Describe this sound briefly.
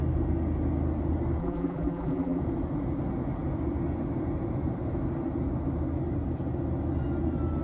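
Steady cabin noise of a Boeing 737-800 jet airliner in flight: engine and airflow noise, heaviest in the low range, with no breaks.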